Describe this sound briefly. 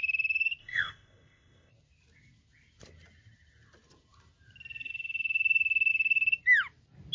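Common iora whistling.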